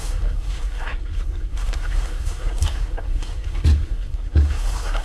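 Footsteps on a railway carriage floor over a steady low hum, with three heavier thumps in quick succession near the end.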